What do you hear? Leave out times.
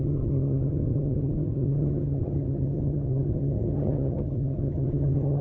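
Honda TRX90 mini quad's small engine running hard around a dirt track, its pitch rising and falling with the throttle through the turns. Heavy wind rumble on the microphone runs under it.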